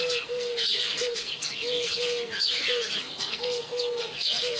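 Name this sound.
rooster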